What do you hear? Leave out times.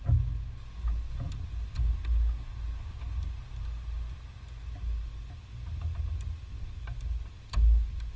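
Scattered light metallic clicks of a wrench working the brake line fittings on a Mercedes W202's brake master cylinder.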